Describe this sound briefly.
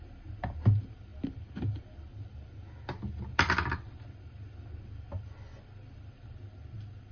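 A few light knocks and clunks of a plastic blender jug being handled.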